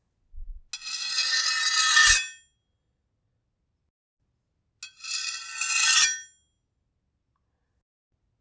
Sound effects > Objects / House appliances
custom katana or spear slide scrape sounds 11302025
sounds of katana or spear scrape sounds: short; long; and longer variation. This sound was from a metal trowel sliding on hard floor in my family garage.
knight, war, weapon, martialarts, scrape, duel, battle, katana, sword, blade, attack, weapons, metal, spear, melee, medieval, fighting, combat, karate, slide, shing, knife, trowel, swords, fight, unsheathe, kung-fu